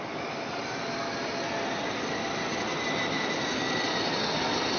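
Battery-powered children's ride-on toy car driving along: its electric motor and gearbox whirring as the wheels roll on the smooth floor, a steady noisy rumble with a faint high whine that slowly grows louder.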